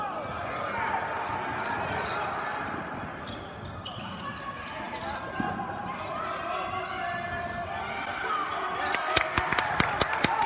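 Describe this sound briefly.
Basketball dribbled on a hardwood gym floor with sneakers squeaking as players run and cut, over a babble of voices in the gym.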